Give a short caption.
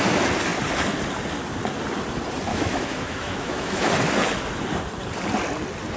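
Small waves washing onto a pebble beach.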